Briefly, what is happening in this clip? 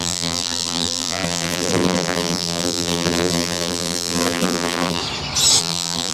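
Birds chirping steadily over the steady hum of an air-conditioning unit.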